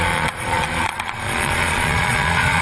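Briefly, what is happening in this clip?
Car engine running with tyre and wind noise, picked up by a camera mounted beside the front wheel.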